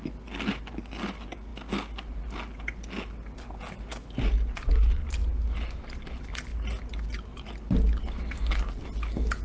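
A person chewing Pringles potato crisps close to the microphone: a run of faint, irregular crunches. A couple of louder low thumps come about halfway through and again near the end.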